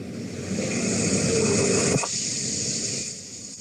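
Rushing noise coming over the video-call audio, swelling over the first couple of seconds and then easing off, with a sharp click a little after two seconds in. The presenter's voice has dropped out on a connection that keeps cutting in and out.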